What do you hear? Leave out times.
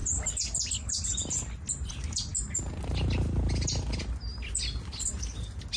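Small aviary finches, a mixed flock of zebra finches, goldfinches and other waxbills, chirping and twittering over one another in short high calls throughout.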